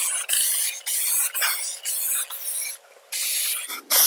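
Aerosol spray can of clear coat hissing in a series of short bursts as coats are sprayed onto automotive body panel paint, with a longer burst of about a second near the end.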